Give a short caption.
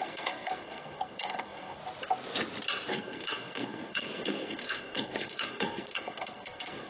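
Steel spanner undoing the thermostat housing bolts on an MGB engine.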